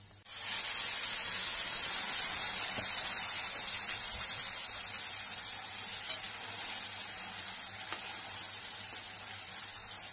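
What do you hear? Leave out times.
Blended spinach paste hitting hot tempering oil in a nonstick kadhai.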